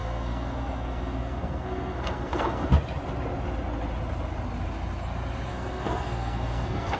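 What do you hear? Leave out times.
Heavy diesel construction machinery running steadily with a deep engine rumble, broken by a few sharp knocks.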